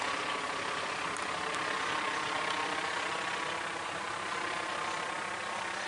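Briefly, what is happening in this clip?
A Cessna 150's four-cylinder Continental O-200 engine and propeller droning steadily as the plane passes overhead and flies away.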